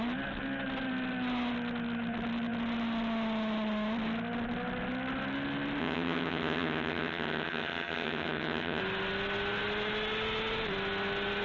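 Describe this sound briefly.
Racing motorcycle engine running hard at high revs, heard from on board over heavy wind rush.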